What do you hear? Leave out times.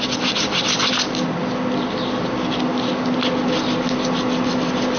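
A small plastic clip from a clothes hanger being rubbed on sandpaper to smooth its sawn edges. The sanding comes in spells.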